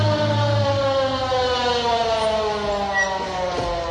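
A siren-like wail on a record: one tone rich in overtones, sliding slowly and steadily down in pitch, with a low hum under it at first and a faint knock near the end.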